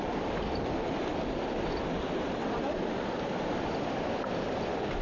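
Steady rushing of river water, with a light click about four seconds in and a short thump near the end.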